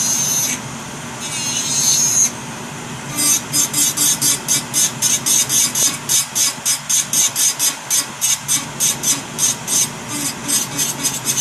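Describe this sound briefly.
Nail being filed over a running Nova Flair II nail dust collector, whose fan runs steadily at full speed under the filing.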